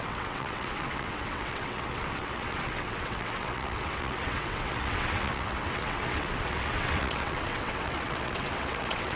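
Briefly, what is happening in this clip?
Steady rain, an even hiss scattered with many small drop ticks.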